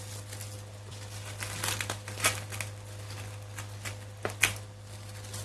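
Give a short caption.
Plastic cling wrap being peeled off the rim of a glass baking dish and crumpled into a ball.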